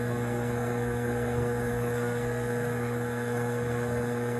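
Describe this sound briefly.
Microwave oven running, a steady electrical hum from its magnetron and transformer, while it heats popcorn. A few sharp clicks stand out.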